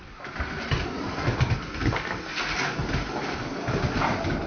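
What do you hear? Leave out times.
Brittany spaniel barking.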